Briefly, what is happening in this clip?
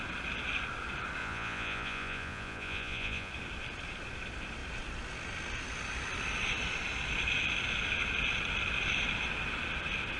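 Road noise from a bicycle riding along tarmac: tyres rolling and wind over the mounted camera, with a steady high hum over a low rumble.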